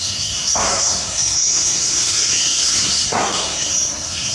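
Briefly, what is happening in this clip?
A macaque calling.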